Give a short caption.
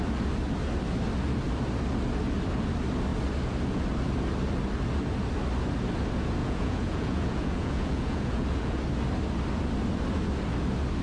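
Orbinox 60-inch fixed cone valve discharging water wide open in a full-flow test: a loud, steady rush of water spraying into a concrete chamber, deepest in the low end.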